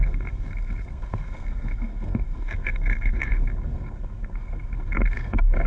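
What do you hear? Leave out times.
Windsurf board sailing over choppy water: irregular knocks and splashes of the hull against the waves over a steady low wind rumble.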